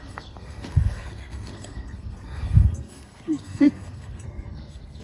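A German Shepherd giving a few short barks, one right at the start and two close together about three seconds in, with two low thumps in between.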